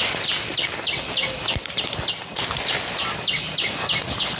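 A bird's short high chirp repeated about three times a second, over scattered crackles and snaps of bean vines being pulled and broken by hand.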